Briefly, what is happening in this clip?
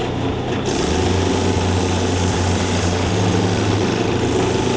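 Shoe-repair finishing machine running: its motor-driven shaft hums steadily while leather heels and a shoe are pressed against the spinning sanding and buffing wheels, giving a rough grinding noise.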